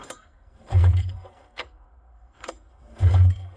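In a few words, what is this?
snowmobile pull start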